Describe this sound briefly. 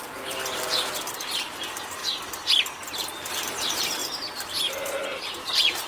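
Small birds chirping and calling throughout, with short rising and falling whistles and scattered light clicks and taps.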